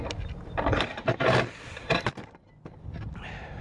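Several knocks and rustles from a handheld camera being swung around and handled.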